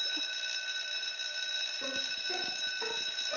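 Electric school bell ringing loudly and steadily.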